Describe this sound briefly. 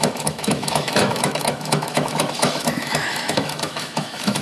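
Tool clicking and scraping at the brass service valves of a new air-conditioner condensing unit as the valve stems are wound open by hand. A steady hiss runs underneath.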